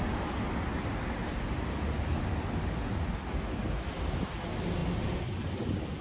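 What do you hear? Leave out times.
Road traffic: cars passing, a steady low rumble with no break.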